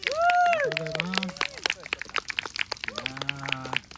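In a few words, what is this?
voices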